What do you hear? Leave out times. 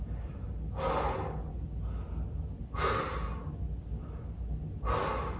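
A man breathing hard as he catches his breath after a set of 40 crunches.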